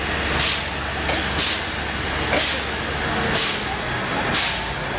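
Fire engine running steadily while pumping water through hoses to the aerial ladder, with a sharp hiss that repeats about once a second.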